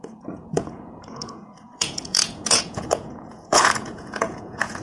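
A small utility knife scraping and slitting along the seam of a plastic capsule-toy ball, with a run of sharp plastic clicks and snaps from about two seconds in, the loudest near three and a half seconds, as the capsule is worked open.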